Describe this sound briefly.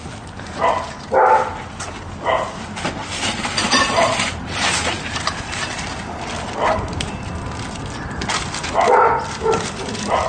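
A dog barking repeatedly in short, irregular barks, with a few sharp clicks among them.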